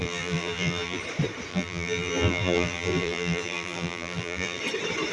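Passenger train coaches rolling past close by on departure, the wheels clattering over rail joints in an irregular run of low thuds over a steady rumble.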